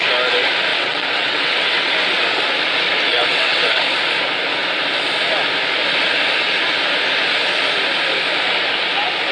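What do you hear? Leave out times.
Steady roar of fire apparatus engines and pumps running, with hose streams spraying water at a working structure fire.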